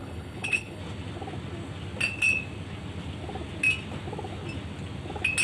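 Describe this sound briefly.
Caged pigeons cooing softly over and over, with a handful of sharp, high clicks standing out loudest, two of them doubled.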